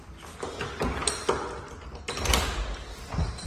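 A few light clicks and knocks of handling and steps, then an interior door being unlatched and opened, with a sharp latch click near the end.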